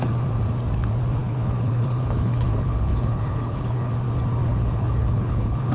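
Steady low mechanical hum with a faint constant higher tone, like a fan motor running, with a few faint light ticks over it.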